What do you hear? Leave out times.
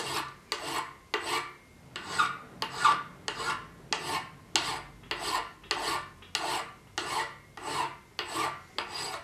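Hand file strokes on a copper habaki blank held in a vise.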